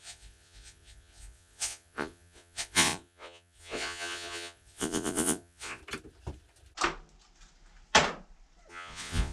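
Cookware being handled on a wooden bench: a metal saucepan and utensils clink and knock in scattered sharp hits. About halfway there is a short rushing noise, then a quick rattle of clicks.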